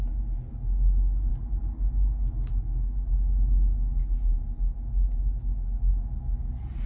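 Light, irregular metallic clicks as a small slotted metal ring is handled and fitted onto a Volkswagen Polo door lock cylinder, with a brief rustle about six and a half seconds in. A steady low hum runs underneath.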